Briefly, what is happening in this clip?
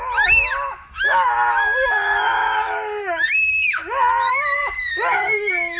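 A husky howling together with a toddler screaming along. Long wavering calls overlap, with short breaks between them.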